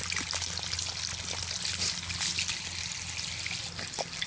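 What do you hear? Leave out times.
Water trickling steadily from an open garden hose into wet soil, with scattered small splashes and clicks as an Airedale terrier paws and noses at the muddy puddle.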